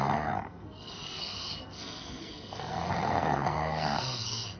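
Snoring of a sleeper: one long snore fades out in the first second and another comes about three seconds in, each with a low rattling rumble.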